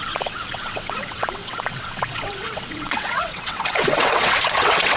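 Water splashing at the surface for about a second and a half near the end, over faint repeated bird calls and a few light clicks.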